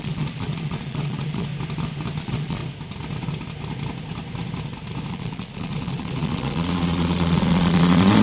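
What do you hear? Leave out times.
Twin-turbo Proline 481X V8 in a Camaro running at a steady low note.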